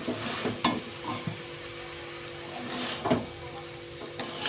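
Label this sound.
spatula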